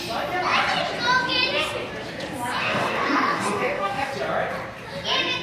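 Children playing and calling out, with several high voices overlapping throughout.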